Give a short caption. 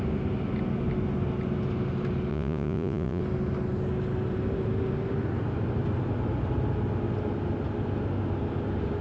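Iveco Crossway LE CNG city bus idling at a standstill, its gas engine running steadily with a whine.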